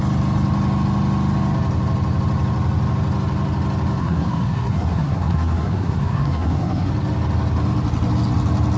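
Drag race car's engine idling steadily at a loud, pulsing idle, with no revving.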